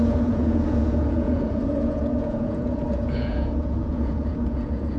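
Steady low engine hum with a held drone, fading slightly. A brief high squeak comes about three seconds in.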